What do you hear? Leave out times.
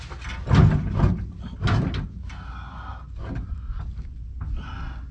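Irregular knocks, clunks and scrapes of hands-on work: wooden cribbing blocks being shifted and a heavy rebuilt automatic transmission being jostled on its jack as it is lined up with the engine.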